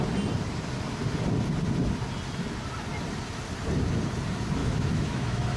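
Heavy rain pouring down, with several low rumbling swells.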